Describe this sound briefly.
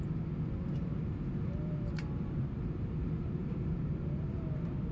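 Steady cabin noise inside an Airbus A319 on the ground after landing: the jet engines run at idle under a deep, even rumble with a low hum.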